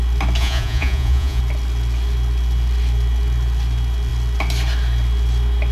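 A metal spoon scooping powdered starch from a jar and tipping it into a bowl, with a few light clinks of spoon on jar and bowl; two louder clinks come about half a second and four and a half seconds in. Under it runs a steady low hum with a soft pulse about twice a second.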